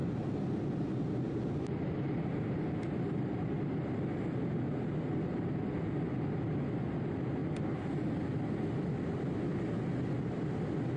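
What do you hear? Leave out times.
Steady cabin noise of a jet airliner in flight, heard from inside the cabin: the engines and the airflow make an even, deep, unbroken drone that doesn't change.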